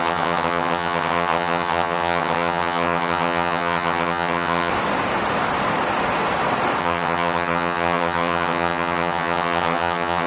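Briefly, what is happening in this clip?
Steady in-flight rush of airflow and engines heard from inside the camera aircraft, with a thin high whine over it.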